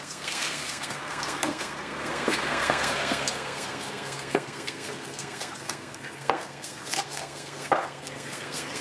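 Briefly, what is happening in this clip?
Knife cutting skipjack on a thick wooden chopping block: irregular sharp knocks and scrapes of the blade against the wood, over a faint steady low hum.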